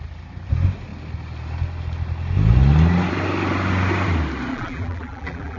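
Land Rover Perentie's diesel engine revving under load as the truck drives up out of a mud hole: a short rev about half a second in, then revs rising about two and a half seconds in, held for a couple of seconds and easing off.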